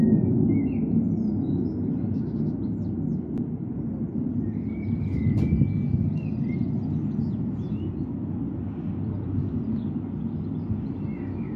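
Outdoor ambience: a steady low rumble, with small birds chirping here and there.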